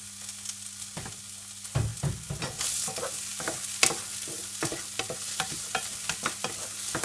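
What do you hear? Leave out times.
Diced onion sizzling in a hot non-stick wok, stirred with a wooden spatula that clicks and scrapes against the pan in a quick, steady rhythm.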